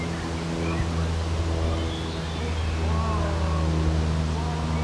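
A steady low mechanical hum, with a few faint, short bird chirps over it.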